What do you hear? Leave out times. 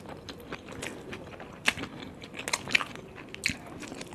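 A person chewing a mouthful of momos (dumplings), with irregular mouth clicks and smacks.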